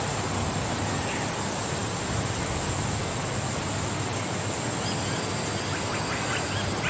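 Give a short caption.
Outdoor ambience in a date palm grove: a steady high-pitched whine under a constant hiss, with short bird chirps now and then.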